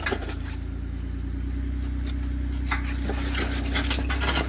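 Jeep Wrangler engine running steadily under load as the Jeep crawls slowly over rocks, with a few short knocks.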